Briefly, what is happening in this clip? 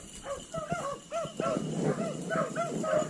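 Pack of beagles baying on a rabbit's scent: a quick run of short barks.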